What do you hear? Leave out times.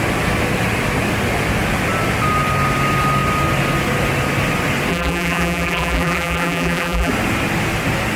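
A powerful waterfall where a river resurgence gushes out of the rock and pours over boulders: a steady, loud rushing of water.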